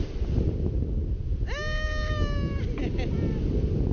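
A toddler crying: one wail of about a second near the middle, held then falling slightly in pitch, then a brief whimper, over heavy wind buffeting on the microphone and surf.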